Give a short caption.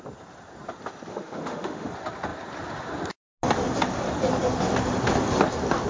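Running noise of a 15-inch-gauge miniature railway train, first heard from an open coach on the move. After a cut.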